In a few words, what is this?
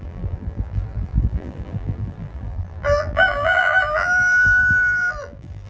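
rooster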